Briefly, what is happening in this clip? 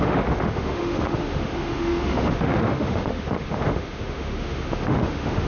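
Wind buffeting the microphone in repeated gusts over the rush of churning wake water and the drone of boat engines running at speed.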